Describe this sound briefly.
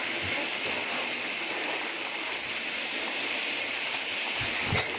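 A steady hissing buzz from the vibration motors of many Hexbug Bobble Bots skittering together over a hard kitchen floor.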